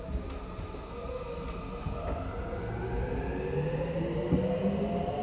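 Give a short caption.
Subway train pulling out of a station, heard from inside the car: the electric traction motors whine, rising in pitch and growing louder as the train accelerates over a low running rumble.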